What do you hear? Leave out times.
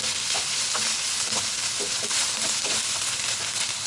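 Boiled pork pieces sizzling as they fry in oil with garlic and onion in a wok, stirred with a wooden spoon that knocks and scrapes against the pan in scattered clicks.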